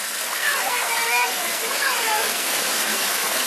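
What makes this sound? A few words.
running water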